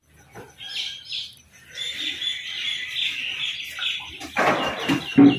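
Small birds chirping and chattering steadily. Near the end comes a burst of fabric rustling as a heavy sequinned dress is flung out and dropped onto a bed, with a thump as it lands.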